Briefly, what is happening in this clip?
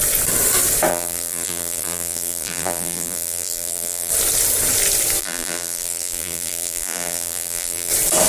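Battered potato sticks deep-frying in hot oil.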